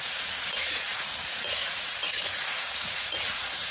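Green peppers and small fried fish sizzling in a hot wok, with a metal spatula scraping and clinking against the pan in short strokes every half second to a second as the food is stir-fried.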